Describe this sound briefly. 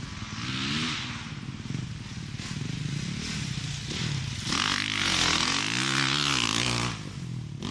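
Dirt bike engines revving on a dirt track, swelling and fading as the bikes ride past.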